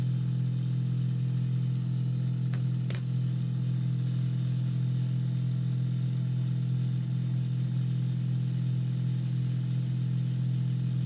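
A steady, loud low hum from a motor, unchanging throughout, with two faint clicks about two and a half to three seconds in.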